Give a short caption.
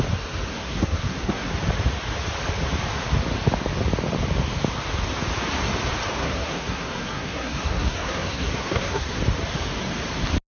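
Rough sea surf breaking and washing ashore, with wind buffeting the microphone in heavy, uneven low rumbles.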